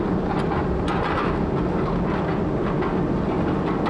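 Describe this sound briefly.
Diesel engine of a tracked Tigercat log loader running.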